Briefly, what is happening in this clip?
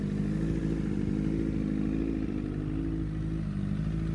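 A 2009 Honda CBR RR sport bike's inline-four engine idling steadily.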